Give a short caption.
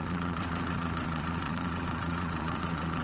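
Farm machine's engine running steadily, its pitch even throughout.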